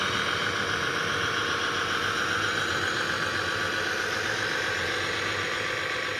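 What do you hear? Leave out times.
RC model Komatsu HD405 dump truck's engine sound, running steadily.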